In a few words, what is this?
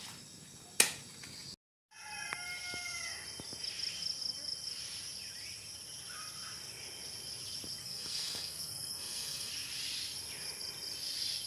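insects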